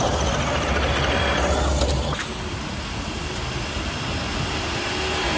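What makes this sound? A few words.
engine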